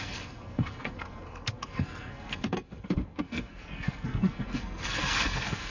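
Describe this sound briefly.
Handling noise inside a car cabin.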